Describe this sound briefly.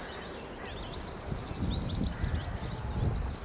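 Small birds chirping over and over in short high calls.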